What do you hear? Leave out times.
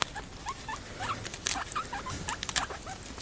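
Guinea pigs nibbling a hand-held piece of sweetcorn cob: quick, faint crunching clicks of teeth on the kernels.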